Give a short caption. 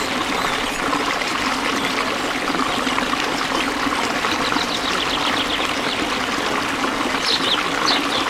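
Running water trickling steadily, like a small stream.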